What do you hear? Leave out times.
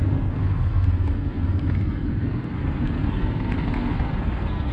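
Steady street traffic noise from congested cars, vans and jeepneys, with a constant low engine rumble.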